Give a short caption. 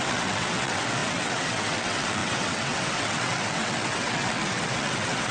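Loud waterfall on a rocky canyon creek: a steady, even rush of falling white water.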